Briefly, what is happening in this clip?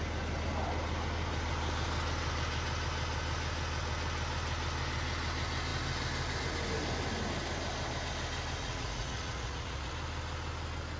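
Truck engine idling steadily with a deep, even hum.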